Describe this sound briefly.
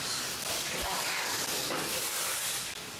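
Rustling and scuffing handling noises in a few short bursts.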